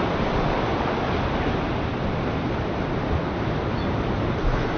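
Ocean surf washing over a rocky shore, a steady rush with no break.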